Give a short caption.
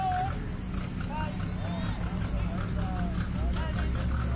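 Open-air background of distant voices and short, rising-and-falling calls over a low steady rumble.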